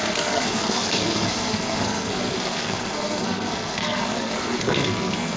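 Steady sizzling hiss of ground beef cooking in a pot over a gas burner, with small scattered clicks and one louder thump about four and a half seconds in.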